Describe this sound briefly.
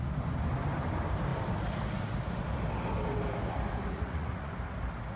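Steady rumble of road traffic, a continuous low noise with no distinct passes or impacts.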